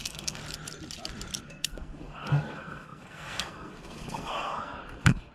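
Metal climbing gear (carabiners and protection on a harness rack) clinking and jingling as the climber moves, in many light clicks during the first two seconds, with one sharp knock about five seconds in.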